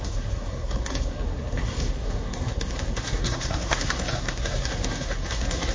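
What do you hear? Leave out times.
A wire whisk beating a raw egg in a small bowl, clicking rapidly and steadily against the bowl's sides to blend an egg wash, over a steady low hum.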